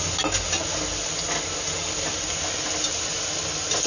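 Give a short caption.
Sliced onion sizzling in hot oil in an aluminium pressure cooker as it fries to brown, with a spatula stirring and now and then clicking and scraping against the pot.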